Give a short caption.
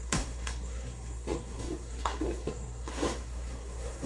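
Scattered soft knocks and taps of a shrink-wrapped trading-card box being handled and set on a tabletop.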